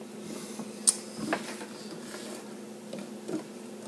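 A few light clicks and knocks of a glass and a beer can being handled on a table, the sharpest about a second in, over a faint steady hum.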